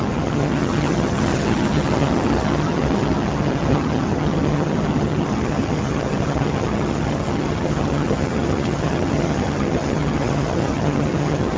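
Ocean surf, wind and rain together as a steady, unbroken rushing wash with a low rumble underneath. There are no distinct wave breaks or gusts.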